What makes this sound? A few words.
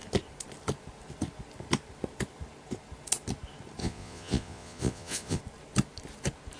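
slime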